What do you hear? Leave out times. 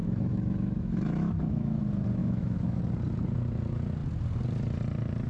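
ATV engine running under changing throttle while being ridden, its pitch rising and falling, with a few sharp knocks.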